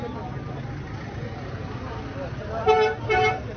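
Two short vehicle-horn toots about three seconds in, over the steady background hubbub of a crowded outdoor market.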